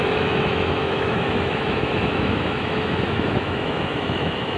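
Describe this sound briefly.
Wind rushing over the microphone and road and engine noise from a Yamaha motor scooter riding along at speed.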